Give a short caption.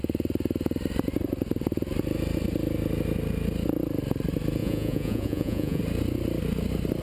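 Husqvarna TE511 single-cylinder four-stroke dirt bike engine being ridden on a rough trail, muffled, its revs rising and falling continually, with rattling and knocks from the bike over the uneven ground.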